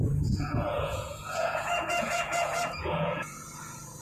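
A rooster crowing once, a single drawn-out call of about two and a half seconds that starts about half a second in and is loudest near its end.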